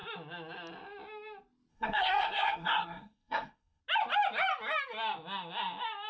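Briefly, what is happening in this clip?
Husky-type puppy vocalising in a run of high, wavering calls, some long and drawn out like howls, others short yips, broken by brief pauses.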